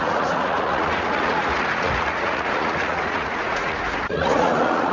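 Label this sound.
laugh track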